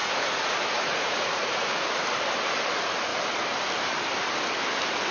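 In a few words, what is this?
wood fire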